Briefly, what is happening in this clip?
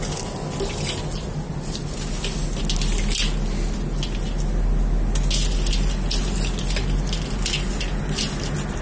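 Hands crumbling a wet block of dirt-and-cement mix into shallow water in a metal basin: gritty crumbs trickling and dripping into the water, with squishing of the wet mud.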